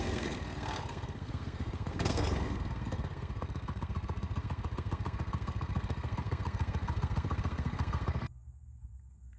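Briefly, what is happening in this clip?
Predator 212 single-cylinder engine running with the crank bolt of its 30 series torque converter driver loosened, the driver working itself apart on the crankshaft.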